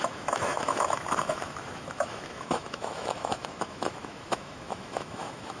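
A hiking boot treading on the forest floor, crunching twigs and pine needles in a run of irregular crunches that are thickest in the first couple of seconds. The boot is pressing doused wood-stove ashes into the ground.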